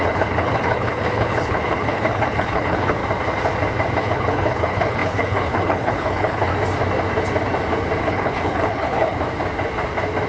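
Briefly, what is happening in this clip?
Kintetsu 1000 series electric train running between stations: steady rumble of wheels on rail with light rail-joint clicks and a faint steady hum.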